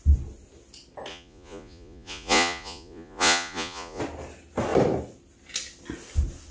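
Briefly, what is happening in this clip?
Hard plastic knocks and clicks as a Roomba's dust bin is unlatched and slid out of the robot, with the plastic food-storage containers on top rattling: a string of separate clatters, a few of them louder, and some low thumps.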